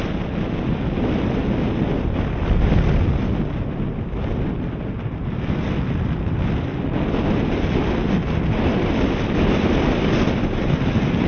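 Wind buffeting the microphone of a camera mounted on a moving electric bike, over tyre noise on the asphalt; a louder gust comes about two and a half seconds in.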